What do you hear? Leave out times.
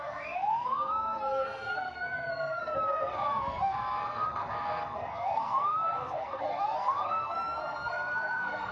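Several emergency vehicle sirens sounding at once.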